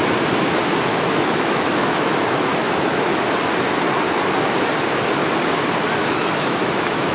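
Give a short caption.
Steady wash of ocean surf on the beach, a continuous even rush of water.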